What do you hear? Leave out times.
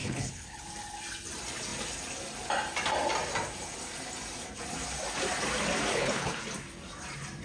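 Kitchen tap running into a sink, with water splashing and a few short knocks.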